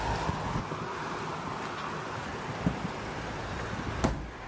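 Steady rumbling vehicle noise, with a short knock about three seconds in and a sharper, louder knock about a second later.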